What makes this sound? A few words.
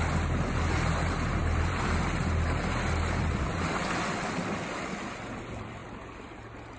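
boat motor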